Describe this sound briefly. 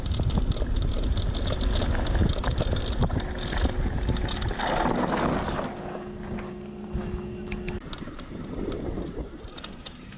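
Mountain bike descending a bike-park trail: wind rushing over the microphone and tyres and frame rattling over dirt.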